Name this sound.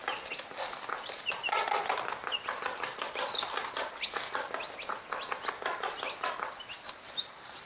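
chicken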